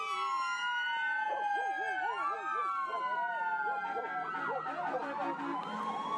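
Several emergency-vehicle sirens sounding at once, loud, overlapping slow rising-and-falling wails with fast yelping cycles.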